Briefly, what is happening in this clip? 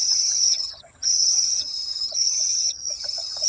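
Oriental magpie-robin nestlings begging for food as the parent feeds them.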